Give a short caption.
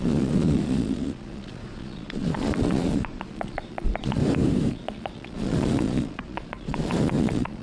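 Makeup brush bristles rubbed and swept across a foam-covered microphone in close-up mic scratching.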